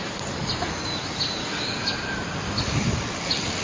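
Steady road noise from riding a bicycle along a street, with scattered short high chirps and a few faint clicks.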